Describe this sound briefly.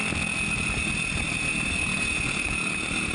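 Onboard sound of a flathead racing kart engine running hard at racing speed, its pitch falling and rising as it lifts and pulls through the turns.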